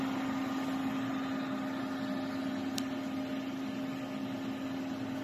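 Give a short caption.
Steady machine hum from the running pulsed green laser setup, with an even fan-like rush and one strong low tone under fainter higher ones.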